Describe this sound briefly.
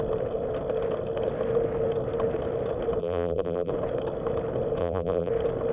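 Bicycle rolling along a paved path, heard from a bike-mounted camera: a steady hum with hiss and faint rattling ticks from the ride.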